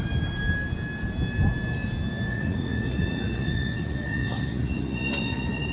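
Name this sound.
aircraft engine starter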